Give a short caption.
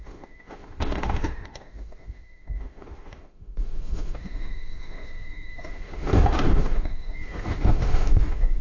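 Traxxas TRX4M micro crawler on its stock brushed motor and stock gears, whining thinly as it climbs rocks, with knocks and thunks of its tyres and chassis against the rock. It goes in fits and starts, the hesitant, lurching throttle response of the stock setup.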